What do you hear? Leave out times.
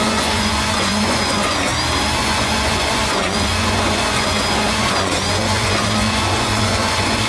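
Commercial immersion blender running in a saucepan, pureeing pistachios simmered in heavy cream into a sauce. A steady motor hum that dips briefly in pitch a few times, with small clicks.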